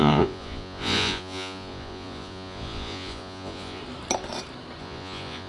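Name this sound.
fork and plate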